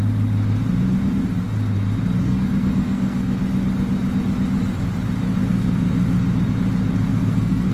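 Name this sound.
car engine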